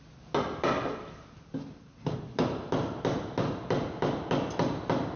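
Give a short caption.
Prefabricated wooden soffit blocking being fastened overhead.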